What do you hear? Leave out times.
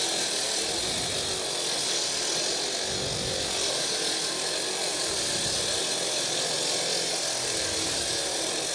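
Walk-behind concrete cutter with a 14-inch blade, driven by a 10 hp three-phase electric motor, running steadily as the blade cuts through a concrete slab.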